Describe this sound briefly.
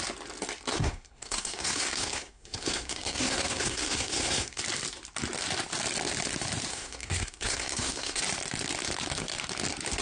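Clear plastic sleeve crinkling and rustling as hands work a paper-wrapped rolled canvas out of it, in irregular handling bursts.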